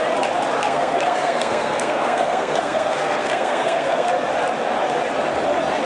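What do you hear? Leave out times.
Football stadium crowd cheering and chanting after a goal, loud and steady from its sudden start, with a low regular pulse underneath.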